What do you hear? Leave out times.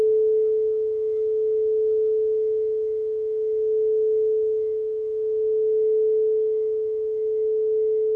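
A singing bowl sustaining one steady mid-pitched note.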